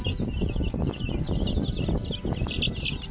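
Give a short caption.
Many domestic chicks peeping continuously, short high peeps overlapping one another, over a loud low rustling noise.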